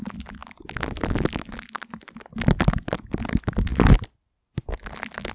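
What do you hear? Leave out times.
Glue stick rubbed and dabbed on cling film stretched over a microphone grille, close up: sticky crackling in uneven strokes.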